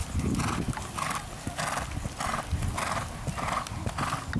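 Horse cantering on sand arena footing: hoofbeats with a blowing breath on each stride, a little under two strides a second.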